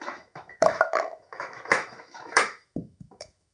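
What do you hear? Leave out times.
Plastic toy pieces clattering and rattling as they are handled and dropped in a hollow plastic toy bucket. The clatter comes in irregular bunches with short quiet gaps.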